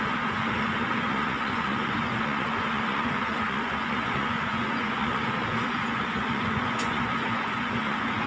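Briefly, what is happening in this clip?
A steady machine hum with a constant low tone and a fainter higher whine over an even hiss, and a couple of faint clicks.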